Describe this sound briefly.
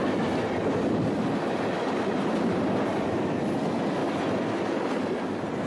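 Leslie RS-3L three-chime horn on a Norfolk Southern SD60 locomotive sounding two long blasts.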